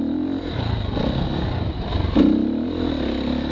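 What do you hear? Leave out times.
KTM 350 XC-F dirt bike's single-cylinder four-stroke engine under way, revving up and falling back again and again with the throttle, heard from the bike.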